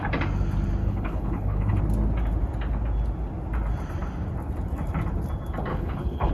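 Automatic cantilever sliding gate running under its electric drive motor: a steady low hum with light clicks and rattles as the steel gate rolls on its carriage.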